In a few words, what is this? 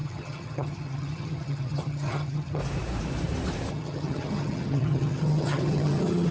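motorcycle engine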